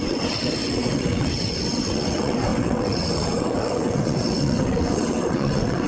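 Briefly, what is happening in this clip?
Seoul Subway Line 6 6000-series train running at speed, with its wheels squealing on the rails: a high-pitched squeal over a steady running rumble.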